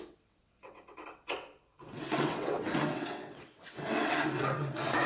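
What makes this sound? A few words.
steel plate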